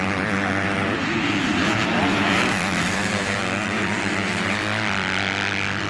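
Four-stroke motocross bikes racing on a dirt track, their engines rising and falling in pitch as the riders work the throttle, over a steady low drone.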